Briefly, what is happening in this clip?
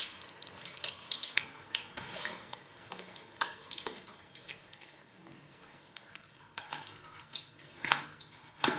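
Wire spider strainer scraping and clinking against a metal karahi as fried samosas are lifted out of the oil, over a faint sizzle of the hot oil.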